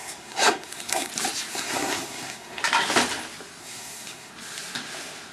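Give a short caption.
Scattered knocks, taps and rustling of things being handled.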